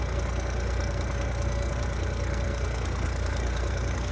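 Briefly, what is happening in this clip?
Caterpillar D6C crawler dozer's six-cylinder diesel engine running steadily and loud.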